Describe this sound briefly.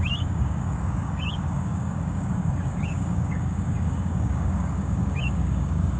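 Scattered short, rising bird chirps over a steady low background rumble.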